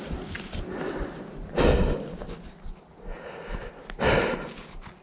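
Mountain biker breathing hard, with a loud exhale roughly every two and a half seconds and quieter rustling and trail noise in between.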